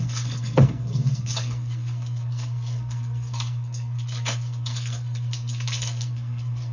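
Hands handling Pokémon trading cards just taken from a booster pack: soft rustles and light clicks, with one sharper snap about half a second in.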